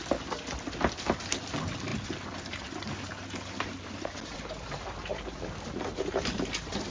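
Goat kids eating cooked feed from bowls: irregular slurping and munching with many small clicks and knocks, as their muzzles push against a steel bowl.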